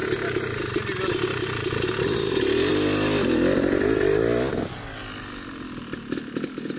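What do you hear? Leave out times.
Two-stroke Yamaha 250 dirt bike engines running.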